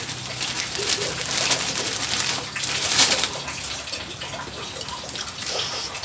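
Thin plastic bag crinkling and rustling as a large krupuk is pulled out of it, loudest about two and a half seconds in. Steady rain hisses underneath.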